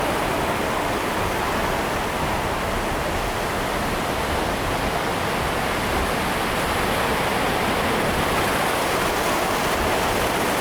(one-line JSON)
{"title": "東河村, Donghe Township - Sound of the waves", "date": "2014-09-06 12:59:00", "description": "Sound of the waves, Rocky shore, Very hot weather\nZoom H2n MS+ XY", "latitude": "22.96", "longitude": "121.30", "altitude": "5", "timezone": "Asia/Taipei"}